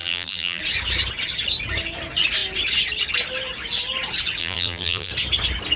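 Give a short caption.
Budgerigars chattering: a steady stream of many short chirps and squawks with no pause.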